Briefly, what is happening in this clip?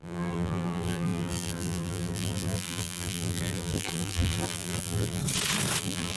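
Dry sandy clay lumps crumbled by hand.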